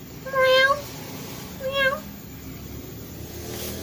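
A domestic cat meowing twice: a longer meow about half a second in, then a shorter one about two seconds in.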